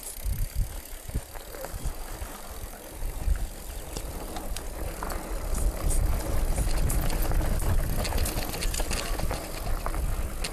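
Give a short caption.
Mountain bike descending a dirt singletrack: a continuous low rumble of the tyres on the trail.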